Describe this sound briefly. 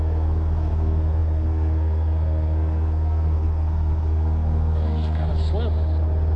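Cessna 172's piston engine and propeller droning steadily at climb power, heard inside the cabin.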